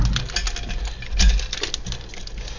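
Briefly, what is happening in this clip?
Steel lifting chains and come-along hooks rattling and clinking as they are handled and hooked onto a diesel cylinder head, with many sharp metallic clinks and low handling bumps.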